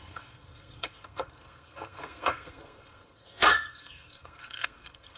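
Hand pop-rivet tool squeezing a rivet into an aluminium angle bracket on a solar panel frame: a few sharp clicks, then a loud crack with a short metallic ring about three seconds in, the loudest sound, as the mandrel snaps off and the rivet sets.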